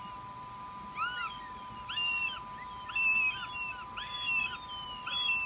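Juvenile northern goshawk food-begging at the nest: five calls, each rising and falling in pitch, about one a second, over a steady faint hum.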